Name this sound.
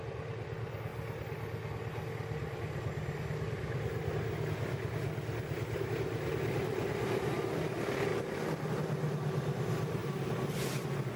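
freight train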